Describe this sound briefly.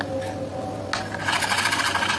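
Metal palette knife scraping and squelching through thick wet paint against a plastic palette, in stretches of small clicks and smears broken by a few short pauses.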